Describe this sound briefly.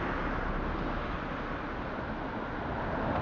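Busy road traffic: the steady noise of cars passing close by, swelling and fading as they go past.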